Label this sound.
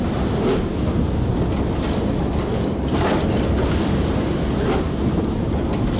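processing machinery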